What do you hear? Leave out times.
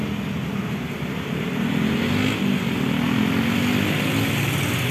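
Passenger train running away along the track.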